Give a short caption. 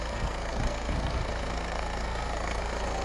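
Volkswagen 1.9 TDI (BKC) four-cylinder turbodiesel idling steadily, heard from the open engine bay.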